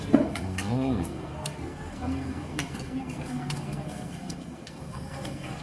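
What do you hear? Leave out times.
Scattered light clinks and taps of china plates, a soup bowl and a spoon while someone eats at a table, over a low steady hum.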